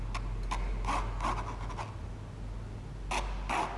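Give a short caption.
Ink pen scratching across rough 300 lb watercolour paper in many quick, irregular strokes as lines are sketched in.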